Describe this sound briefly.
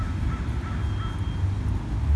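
A motor vehicle engine on the nearby street, with low steady traffic rumble.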